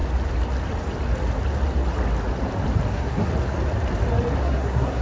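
Broth boiling and bubbling through the rice in a giant cast-iron kazan of plov: a steady watery bubbling over a low rumble.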